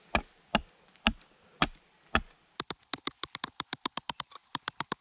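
Hatchet chopping into a wooden pole resting on a chopping block, pointing its end into a stake. Five separate sharp blows about half a second apart, then from about halfway a fast even run of lighter strikes, about seven a second.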